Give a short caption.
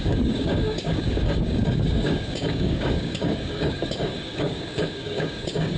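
Pannier tank steam locomotive running, heard from the front of the engine: a fast, even rhythm of beats over a steady hiss.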